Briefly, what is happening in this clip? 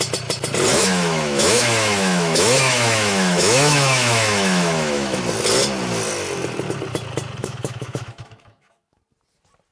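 Lambretta scooter's tuned TS1 230 two-stroke single on a SIP Nordspeed touring exhaust. It fires up, is blipped a few times and settles to an even idle.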